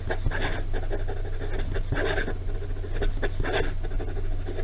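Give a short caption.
Fine-nibbed Tianzi piston-filler fountain pen writing quickly across notebook paper: an irregular run of soft strokes of the nib on the page, a smooth nib with some drag or feedback but not scratchy. A steady low hum runs underneath.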